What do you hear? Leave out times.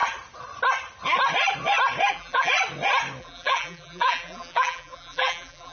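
A dog barking continuously at a porcupine caught in wire mesh.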